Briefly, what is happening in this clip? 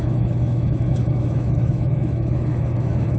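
Hook pick working the pins inside an ABUS padlock core under tension: a few faint, sparse clicks.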